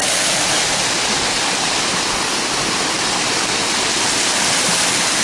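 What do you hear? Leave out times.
Shallow creek water running over rock ledges and riffles, a steady rushing.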